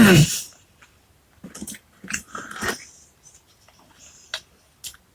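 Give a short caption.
A man eating Pringles crisps.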